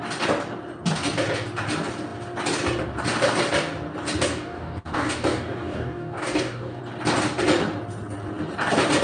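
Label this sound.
ice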